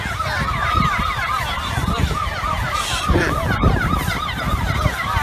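Emergency sirens in a fast yelp, the pitch sweeping up and down several times a second, over a loud low rumbling and buffeting.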